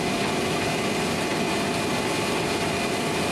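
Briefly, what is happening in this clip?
A steady, unchanging engine drone: a constant rushing noise with a few held tones running through it.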